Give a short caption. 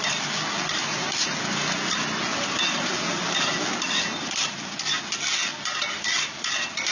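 Metal spatula clacking and scraping on a large flat griddle (tawa) as scrambled egg is chopped and stirred, with many sharp irregular taps over a steady sizzle of frying egg.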